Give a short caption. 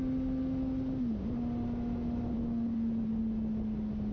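2005 Yamaha YZF-R1's inline-four engine through straight-piped exhaust, ridden at freeway speed.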